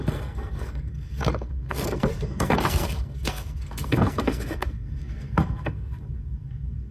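Folded paper leaflet being unfolded and handled: irregular crackling rustles of paper with a few sharper crinkles, over a low steady hum.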